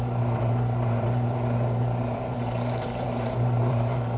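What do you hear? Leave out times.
Benchtop drill press running with a steady, loud motor hum as a step drill bit lightly cuts into the edges of holes in 3 mm aluminium plate, deburring and bevelling them.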